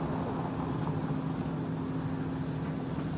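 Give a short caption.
Steady low mechanical hum of engine or machinery.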